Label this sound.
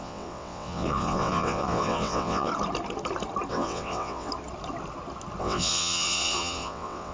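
scuba regulator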